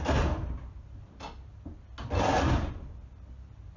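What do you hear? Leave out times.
Mechanical signal box lever frame being worked: heavy metal clunks and rattles of levers and their catch handles being thrown, in about six separate bouts.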